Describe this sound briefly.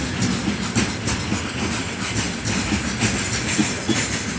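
Freight train of loaded gondola wagons rolling past, gathering speed: a steady rumble with rapid clickety-clack of steel wheels over rail joints.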